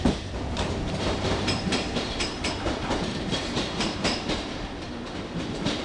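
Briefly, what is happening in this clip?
JR Kyushu 821 series six-car electric train pulling out.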